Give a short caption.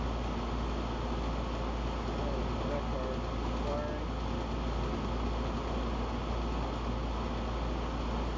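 Steady running hum of an air-conditioning condenser unit's fan motor, with the compressor not running: the fault being repaired.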